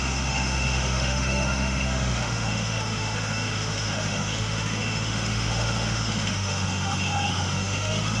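Kubota L5018 tractor's diesel engine running steadily while it works a muddy rice paddy. Its low note changes about two seconds in and returns near the end.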